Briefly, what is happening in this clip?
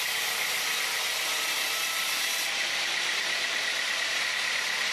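Sawmill band saw blade running and cutting lengthwise through a teak log: a steady high whine over a continuous sawing hiss, unbroken and even in loudness.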